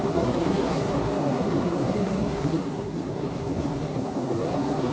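Surf of a rough sea breaking and washing up the shore, a steady rushing noise, with wind buffeting the microphone.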